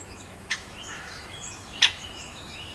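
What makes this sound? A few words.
bird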